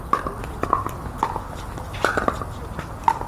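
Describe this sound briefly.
Pickleball paddles striking a hollow plastic ball, with the ball bouncing on the hard court, during a soft dinking rally.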